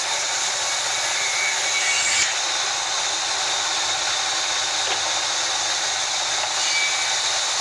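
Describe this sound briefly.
Sawmill band saw running steadily with a loud high-pitched hiss as its blade rips through timber fed past it, with a few sharp knocks of wood being handled along the way.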